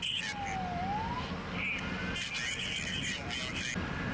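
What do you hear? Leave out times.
Emergency vehicle sirens wailing and winding up and down.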